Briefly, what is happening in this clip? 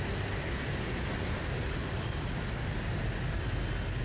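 Street traffic: cars, a truck and motor scooters passing, a steady mix of engines and tyres.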